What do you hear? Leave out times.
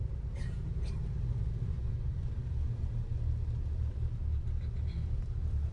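Cabin drone of a Cape Air Cessna's twin piston engines running steadily, heard from the cockpit as a loud low rumble.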